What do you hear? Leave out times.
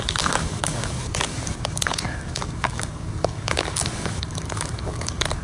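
Plastic fruit snack packet crinkling and crackling as a child's fingers pick at its corner, trying to tear it open.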